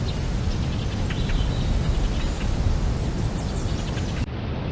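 Birds chirping in short, scattered calls over a steady low rumble of outdoor ambience. About four and a half seconds in, the sound changes abruptly as the chirps and the high end cut out.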